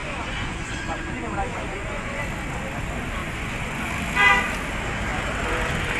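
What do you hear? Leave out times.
Busy street ambience.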